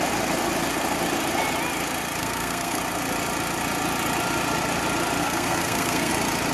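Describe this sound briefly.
Small stationary engine driving a sugarcane juice crusher, running steadily as cane stalks are fed through its rollers.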